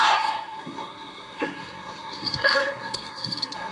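A woman's loud shout, a brief scream-like call right at the start, then quieter, with a fainter single call about two and a half seconds in.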